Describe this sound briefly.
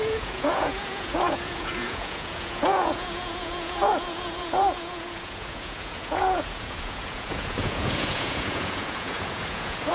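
Heavy rain pouring.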